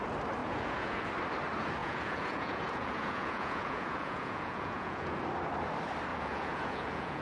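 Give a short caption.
Steady outdoor hubbub: indistinct voices mixed with a continuous traffic-like noise, with no distinct events standing out.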